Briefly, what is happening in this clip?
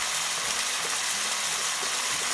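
Diced chicken and chicken liver frying in a nonstick pan, a steady sizzling hiss with a faint low hum beneath.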